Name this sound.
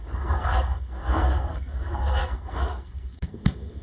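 tandoor wiping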